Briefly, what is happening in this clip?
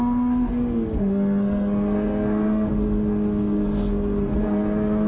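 Toyota GR86's 2.4-litre flat-four (boxer) engine heard from inside the cabin under hard acceleration.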